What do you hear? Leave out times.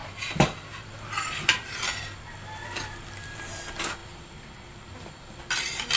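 Dishes and a serving spoon clinking now and then as rice is served onto a plate at the table.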